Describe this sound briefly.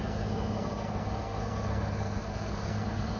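A long-tail boat's engine running at speed.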